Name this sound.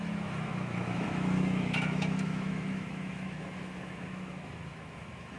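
vehicle engine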